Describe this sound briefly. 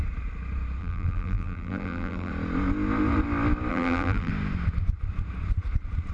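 A motor vehicle's engine running and revving, its pitch rising and falling again and again, over a steady low rumble.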